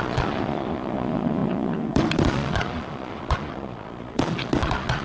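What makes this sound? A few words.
fireworks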